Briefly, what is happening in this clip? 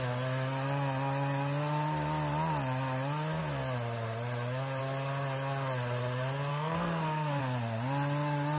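Partner 351 two-stroke chainsaw running under load as it cuts through a thick log, its engine pitch sagging briefly now and then as the chain bites. The chain is somewhat dull and runs slowly, so the cut goes slowly.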